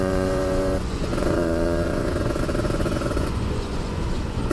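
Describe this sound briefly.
Kawasaki Ninja 150 RR two-stroke single-cylinder engine running at steady riding revs under the rider, with wind rush on the microphone.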